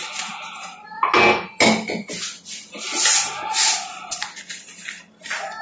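Kitchen utensils and containers being handled: a sharp knock about a second in, a second knock just after, then rustling and small clicks.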